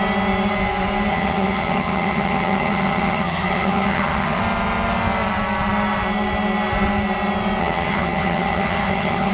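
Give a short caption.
Cheerson CX-20 quadcopter's four brushless motors and propellers, heard from the camera on board: a steady multi-tone whine with rough wind buffeting underneath.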